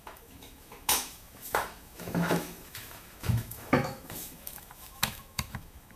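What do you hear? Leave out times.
Scattered light clicks and knocks over faint room tone.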